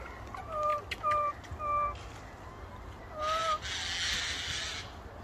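Baby macaque giving five short, clear coo calls, each about a quarter-second long and spaced about a second apart; the first one rises slightly. About three and a half seconds in, a rushing hiss lasts about a second and a half.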